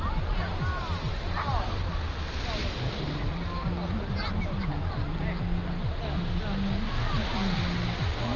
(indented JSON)
{
  "title": "外木山海灘, Anle Dist., Keelung City - At the beach",
  "date": "2016-08-02 15:15:00",
  "description": "At the beach",
  "latitude": "25.17",
  "longitude": "121.71",
  "altitude": "5",
  "timezone": "Asia/Taipei"
}